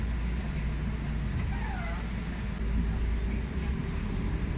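Engine and drivetrain of an MAN ND363F (A95) city bus with a ZF EcoLife automatic gearbox, heard from inside the passenger cabin as a steady low drone. About three seconds in the drone grows louder and a steady whine joins it.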